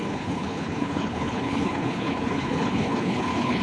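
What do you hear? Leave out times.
Indian Railways WAP-7 electric locomotive and its passenger coaches arriving along a station platform. The noise builds steadily as the locomotive draws alongside and the coaches roll past, with a steady whine over the rumble of wheels on rail.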